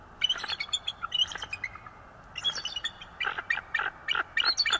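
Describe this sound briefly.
Bald eagles calling: series of high, rapid chittering notes, repeated again and again with short pauses, as an adult drives a juvenile off its perch.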